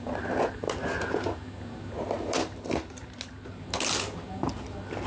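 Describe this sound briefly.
Small cardboard box being handled and its flaps pulled open by hand: irregular rustling and scraping of cardboard with a few sharp knocks and snaps.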